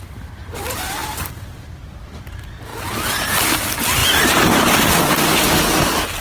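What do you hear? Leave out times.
Radio-controlled crawler truck's electric motor whirring in short bursts.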